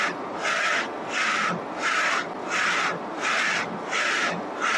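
Print-head carriage of a Focus Combo Jet A3 plus UV flatbed printer sweeping back and forth while printing a colour-offset calibration test, a short rush of mechanical noise with each pass, repeating evenly about every three-quarters of a second.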